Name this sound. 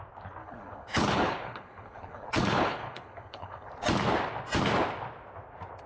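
shotgun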